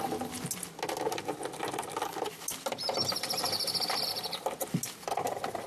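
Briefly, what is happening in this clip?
Small clicks, scrapes and rattles of a screwdriver undoing the screws of a stock 5x7 coaxial speaker in a car door, and of the plastic speaker being worked loose from the door. One sharper, louder click comes late on.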